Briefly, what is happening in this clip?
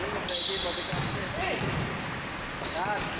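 Basketball bouncing on a wooden indoor court during play, with short high sneaker squeaks scattered through it.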